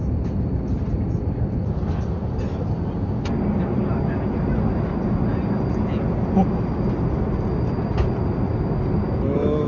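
Steady airliner cabin noise inside an Airbus A350, a low even rumble, with a few light clicks.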